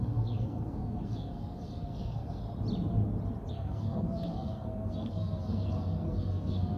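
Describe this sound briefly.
An Airbus A320 airliner passing high overhead: a jet engine whine that falls slowly in pitch over a low rumble, while small birds chirp rapidly.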